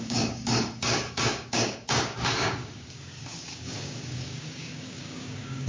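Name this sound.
hammer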